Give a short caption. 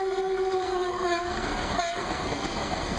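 WAP4 electric locomotive's horn sounding: two short blasts.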